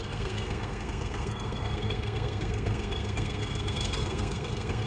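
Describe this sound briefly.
British Rail Class 31 diesel-electric locomotive approaching under power, its English Electric diesel engine a steady low drone that grows steadily louder.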